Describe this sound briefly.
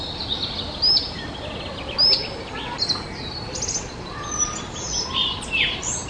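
Small songbirds calling.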